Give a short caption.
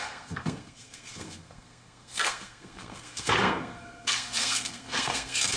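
An oven door opened and foil-wrapped potatoes set onto the metal oven rack: a few sharp clunks and knocks.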